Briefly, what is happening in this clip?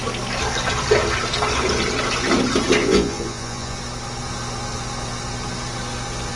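Two-piece gravity tank toilet.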